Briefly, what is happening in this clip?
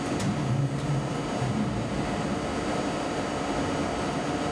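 Budd R32 subway train running slowly along a station platform, heard from the front window: a steady hum of motors and wheels on rail, with steady tones.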